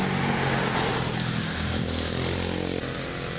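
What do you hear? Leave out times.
A small motor vehicle's engine running, its pitch rising and falling, with road noise.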